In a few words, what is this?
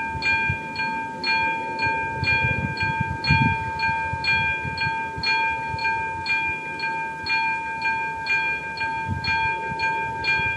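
crossing bell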